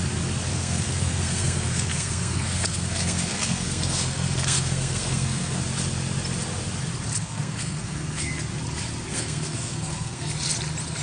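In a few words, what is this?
vehicle engine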